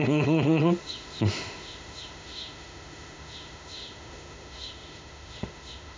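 A person's voice in a quick pulsing run for about the first second, then a single thump. After that come faint short high chirps every half second or so.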